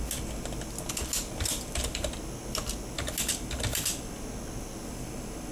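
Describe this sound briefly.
Computer keyboard being typed on in quick, irregular runs of faint keystroke clicks, with short pauses between words.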